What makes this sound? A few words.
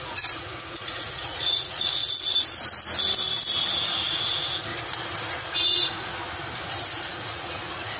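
griddle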